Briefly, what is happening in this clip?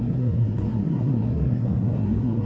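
Steady drone of a jet airliner's engines and airflow heard from inside the passenger cabin during the climb after takeoff: a deep, even hum with a faint higher whine above it.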